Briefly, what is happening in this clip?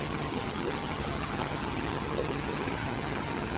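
Steady rush of flowing river water, an even hiss with a low rumble underneath.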